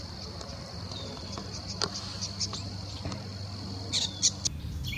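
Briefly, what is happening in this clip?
A steady, high insect drone with a few scattered clicks.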